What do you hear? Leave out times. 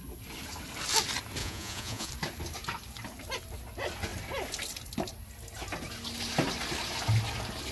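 A dog eating wet rice and fish from a plastic basin: wet lapping and chewing with many small clicks and smacks.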